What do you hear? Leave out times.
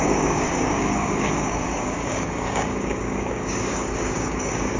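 Compressed-air paint spray gun hissing in repeated bursts as its trigger is pulled and released, with short gaps between sprays.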